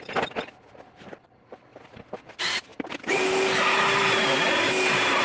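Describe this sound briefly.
Cordless jigsaw cutting a wooden baffle board.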